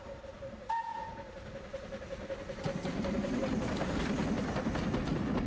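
Steam whistle of a Terrier tank locomotive giving a short toot about a second in. From about three seconds in, the locomotive and its carriages pass close by with a building, clattering rumble of exhaust and wheels.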